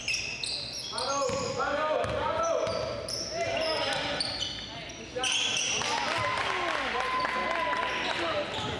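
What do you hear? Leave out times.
Basketball game sounds in a gym: a basketball bouncing on the hardwood floor, sneakers squeaking, and players and spectators calling out indistinctly, all echoing in the hall.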